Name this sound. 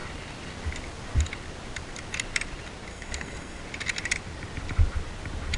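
climbing gear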